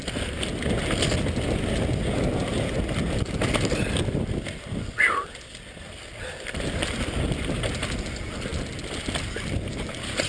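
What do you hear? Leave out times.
Mountain bike riding fast down a dirt forest singletrack: tyres rumbling over dirt and roots, the bike rattling with scattered knocks, and wind buffeting the microphone.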